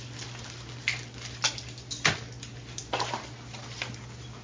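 Scattered light knocks and clicks of toys and packaging being handled, over a faint steady low hum.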